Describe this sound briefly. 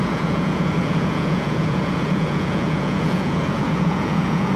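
Heavy engine running steadily, a constant loud drone with no change in pitch.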